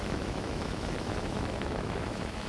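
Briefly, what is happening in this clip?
Drone's electric motors and propellers humming steadily in flight, with wind rushing over the on-board microphone.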